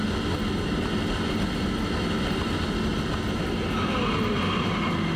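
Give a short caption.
Yamaha motorcycle riding along a road: steady engine and road noise with heavy wind rush on the microphone.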